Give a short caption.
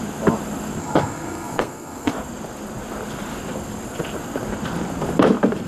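A few sharp, scattered knocks and clicks.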